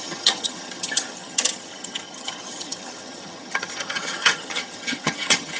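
Light, scattered clicks and taps of a precision screwdriver and hard plastic model parts as screws are driven into a plastic model hull section, the sharpest click about four seconds in.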